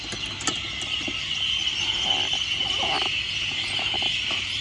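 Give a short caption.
Steady high-pitched chorus of insects, with a few light knocks and clinks of a golf bag and clubs being handled.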